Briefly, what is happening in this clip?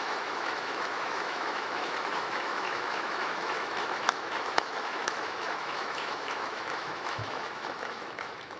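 Audience applauding steadily.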